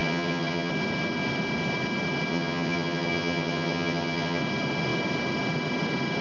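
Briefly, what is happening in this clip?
Steady in-flight cabin noise of an aircraft: a constant loud roar with several high turbine whine tones held at one pitch.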